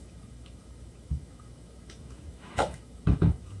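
Plastic toy cup and water bottle being handled, giving a few short knocks, the loudest pair near the end as the bottle is set down on a shelf.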